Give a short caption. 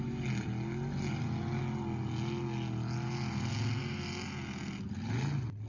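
OBS Chevy pickup's engine revving hard under load as the truck drives through mud and standing water. The engine note rises and falls over and over.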